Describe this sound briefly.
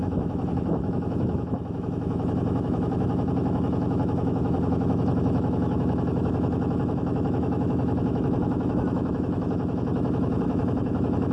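Motorboat engine running steadily at a constant speed as the boat cruises along the river.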